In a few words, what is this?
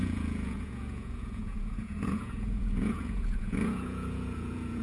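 ATV engine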